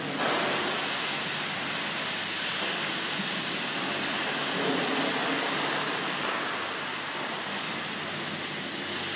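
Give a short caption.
Oxy-fuel cutting torch burning through steel, a loud steady hissing roar.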